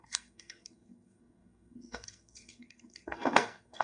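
Rigid plastic toploader card holders being handled and moved, giving scattered light clicks and snaps, with a louder scrape about three and a half seconds in.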